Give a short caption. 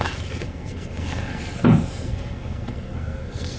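Paper handling as the pages of a photobook are turned by hand: soft rustles early.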